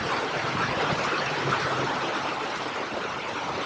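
Water trickling steadily into an aquaponics fish tank, kept flowing by the system's water pump.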